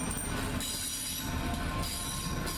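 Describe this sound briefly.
A short BLS work train with a yellow-green service locomotive approaching and passing on curved track.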